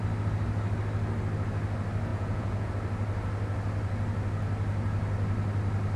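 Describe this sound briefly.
Steady low hum with a few faint higher tones above it, slowly swelling and easing in loudness.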